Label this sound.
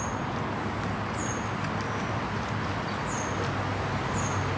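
bird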